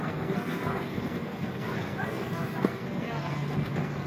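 Ice rink ambience: a steady scraping hiss from skate blades on the ice, with skaters' voices and calls in the background.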